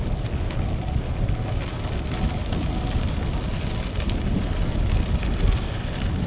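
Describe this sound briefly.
Bicycle tyres on a Trek Domane AL rolling over the planks of a wooden boardwalk with a heavy, steady rumble.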